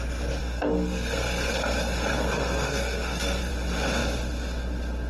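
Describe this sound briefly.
Knocks, scuffs and rustles of a person moving about at an office desk and handling a cardboard box, played back through a small speaker over a steady low hum.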